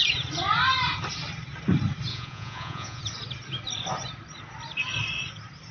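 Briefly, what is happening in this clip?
Birds chirping.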